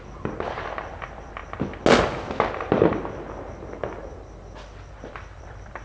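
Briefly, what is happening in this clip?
Fireworks and firecrackers going off at irregular intervals. Sharp bangs with echoing tails, some near and some distant.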